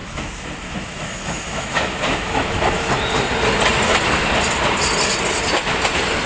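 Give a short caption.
A diesel multiple-unit passenger train passes close by, its engine running and its wheels clacking over the rail joints.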